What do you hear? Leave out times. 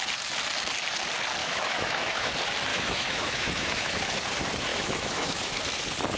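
Plastic saucer sled scraping and hissing steadily as it slides over an icy road.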